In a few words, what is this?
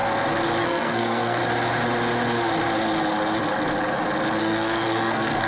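kart engine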